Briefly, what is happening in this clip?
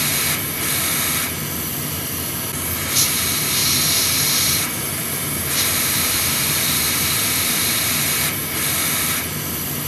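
Steady rushing of a hot air rework station's blower held over a circuit board.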